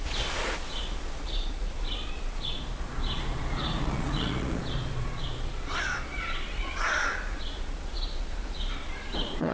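A bird chirping the same short note over and over, about three times a second, over city background noise. A low engine hum swells and fades midway, and one sharp thump, the loudest sound, comes near the end.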